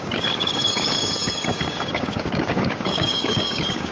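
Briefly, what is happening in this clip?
Riding noise of a motorcycle at freeway speed picked up by a bike-mounted camera: a steady run of rapid rattling clicks with thin high-pitched squeals that come and go.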